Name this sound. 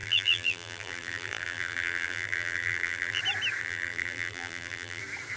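heron, shorebird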